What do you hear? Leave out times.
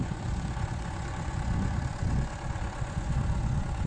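Mahindra 595 Turbo tractor's diesel engine running under load as it drags a leveling board through a flooded paddy field: a low, uneven rumble.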